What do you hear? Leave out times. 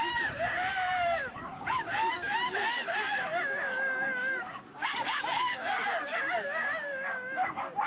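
Dog barking, howling and yelping almost without pause, with a couple of brief breaks.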